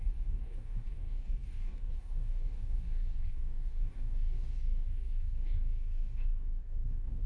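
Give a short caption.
Steady low rumble of a car driving slowly in city traffic, heard from inside the cabin.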